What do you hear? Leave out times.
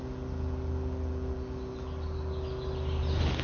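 A machine hum running steadily.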